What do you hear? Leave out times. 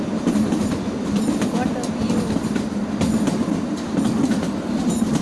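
Narrow-gauge toy train running, heard from inside the carriage: a loud, steady rumble of wheels on the rails with scattered clicks from the track, starting suddenly.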